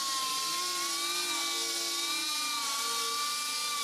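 Handheld pneumatic tool on an air hose running steadily with a high whine and hiss, its lower tones shifting slightly as it works against the metal, cleaning up missed spots on a bare-metal frame rail before painting.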